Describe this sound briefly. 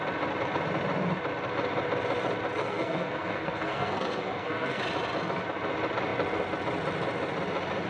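Wood lathe running while a hand-held turning chisel cuts a spinning wooden spindle: a steady scraping of the tool on the wood over the lathe motor's hum.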